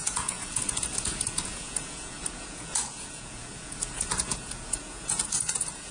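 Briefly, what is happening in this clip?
Typing on a computer keyboard: irregular keystroke clicks, some in quick runs and some single, with short pauses between.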